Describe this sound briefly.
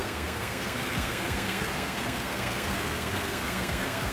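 Steady rush of running water: hot spring water flowing into a stone onsen bath.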